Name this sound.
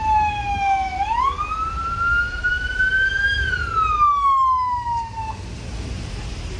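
siren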